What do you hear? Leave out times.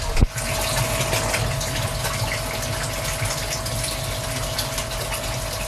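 Steady splashing of a stream of water pouring into a koi tank.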